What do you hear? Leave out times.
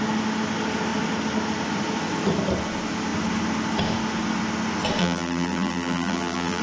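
Electric stand mixer motor running steadily while mixing boilie paste from eggs, flours and fish meal.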